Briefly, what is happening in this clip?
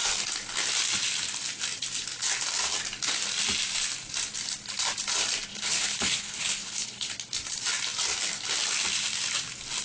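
Trading-card pack wrappers crinkling and tearing as packs are ripped open and cards are handled, a continuous run of irregular rustles and crackles.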